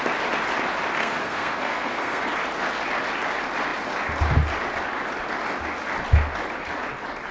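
A large indoor audience applauding steadily, easing off near the end. Two low thumps come about halfway through and a couple of seconds later.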